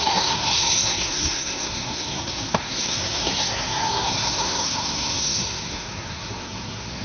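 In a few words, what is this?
RC car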